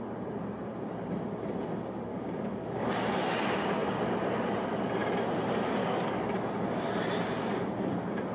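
Volvo B7TL double-decker bus with its 7.3-litre diesel cruising at motorway speed, heard from inside: a steady engine drone under road and wind noise that swells louder about two and a half seconds in.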